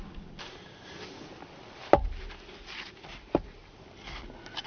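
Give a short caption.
Wood being chopped.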